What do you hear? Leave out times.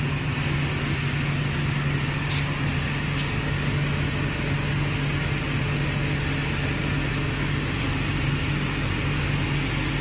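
High-frequency PVC welding machine humming steadily, a constant low tone over an even machine noise.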